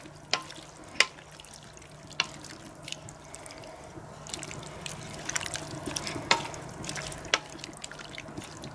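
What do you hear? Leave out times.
Wood fire crackling with irregular sharp pops under a hanging stainless steel kettle of pumpkin and water heating up, over a steady watery hiss. A few brief ringing metallic clinks come as the kettle is handled on its chain.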